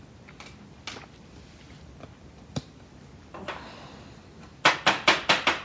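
Trading cards and hard plastic card holders handled on a tabletop: faint scattered ticks and rustles, then a quick run of about five sharp plastic clicks near the end.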